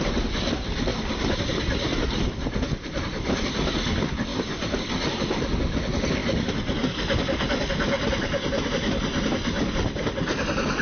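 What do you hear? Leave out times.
Steam-hauled train heard from an open carriage window: a steady rumble of the coaches running on the rails, with the Terrier and M7 tank locomotives working up the gradient ahead.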